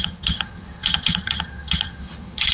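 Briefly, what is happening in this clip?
Typing on a Mode Envoy custom mechanical keyboard built with a carbon-fibre plate, mid foam, hand-lubed Gateron Pure Berry switches and GMK Olive keycaps.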